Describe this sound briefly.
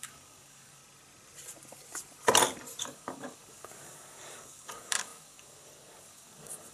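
Scattered small clicks and taps of hard plastic as tiny model-kit parts and a needle glue applicator are handled on a cutting mat.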